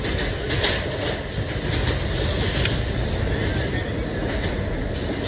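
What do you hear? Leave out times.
An R211A New York City subway train running through a tunnel, heard from inside the car: a steady, loud rumble of wheels on rail, with occasional clicks and rattles.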